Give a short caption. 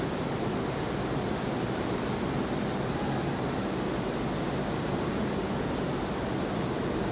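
An amphibious assault vehicle's engine running as the vehicle churns through the water out of a ship's flooded well deck: a steady, heavy rushing noise with a couple of deeper swells.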